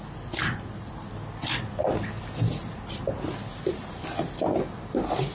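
Hands kneading and pressing a large mass of soft, fermenting tarhana dough in a plastic basin, knocking the rise out of it: faint, irregular squishes and soft thumps.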